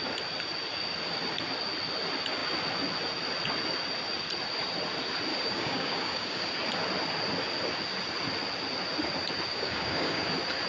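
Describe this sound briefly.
Steady rush of a fast-flowing river.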